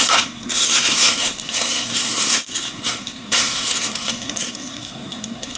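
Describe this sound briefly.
Bubble wrap and a plastic bag crinkling and rustling in irregular bursts as a camera lens is unwrapped by hand.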